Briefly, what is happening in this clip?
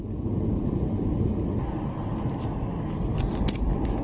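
Car driving.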